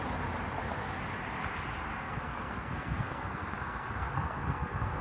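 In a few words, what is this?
traffic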